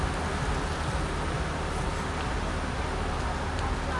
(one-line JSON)
{"title": "luna park, Novigrad, Croatia - glittery and dark side of luna park", "date": "2013-07-15 20:56:00", "description": "amusement park sound scape from front and back side", "latitude": "45.32", "longitude": "13.56", "altitude": "4", "timezone": "Europe/Zagreb"}